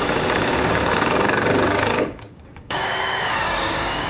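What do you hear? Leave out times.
Milwaukee cordless drill driving fasteners through hull planks into the boat's wooden frames. Its motor whines in long runs, the pitch dipping and rising as each fastener bites and seats, with brief stops between fasteners.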